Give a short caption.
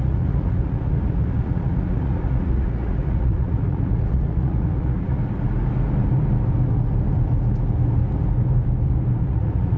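A car's engine and tyre noise heard from inside the cabin through a dashcam microphone: a steady low hum while driving.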